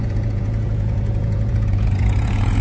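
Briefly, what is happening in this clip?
Farm tractor's diesel engine running steadily with a low, even drone while it hauls a loaded sand trolley.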